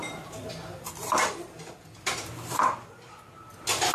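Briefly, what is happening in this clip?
Cleaver chopping bitter gourd on a wooden chopping board.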